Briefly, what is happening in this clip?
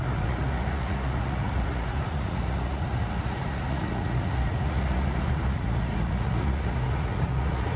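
Freight train of Tropicana refrigerated boxcars rolling past: a loud, steady rumble of steel wheels on rail.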